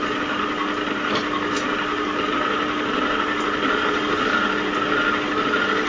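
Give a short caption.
Electric potter's wheel running with a steady motor hum while wet clay is shaped on it.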